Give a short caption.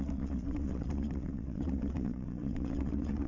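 Mountain bike rattling and clattering over rough trail on a fast descent, with wind rumbling on the microphone.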